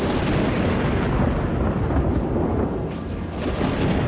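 Loud, steady, rumbling noise with no distinct events.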